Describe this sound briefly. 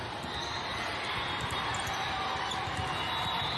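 Indoor volleyball rally: the ball struck in a few sharp smacks.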